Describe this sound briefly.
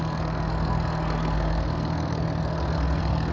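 Porsche Macan S Diesel's 3.0-litre V6 turbodiesel idling with a steady low hum. A few sharp knocks are heard.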